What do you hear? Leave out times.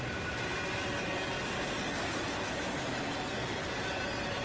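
Double-stack intermodal well cars rolling past: a steady, loud rumble of steel wheels on rail, with a faint high-pitched squeal over it.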